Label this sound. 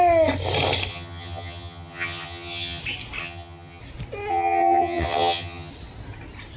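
cat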